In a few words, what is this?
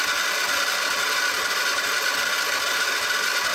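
toy washing machine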